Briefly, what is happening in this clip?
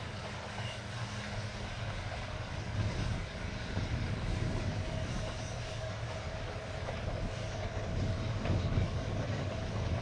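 Locomotive-hauled passenger train, an EU07 electric with its coaches, passing close by.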